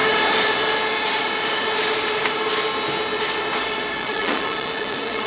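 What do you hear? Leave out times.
Steady drone of running print-shop machinery.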